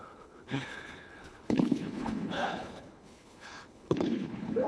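Gunshots in the distance: three sharp cracks with echoing tails, the first right at the start, the next about a second and a half later and the third about two and a half seconds after that.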